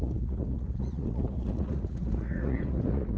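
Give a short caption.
Strong wind buffeting the microphone over choppy open water, a loud steady low rumble with no let-up.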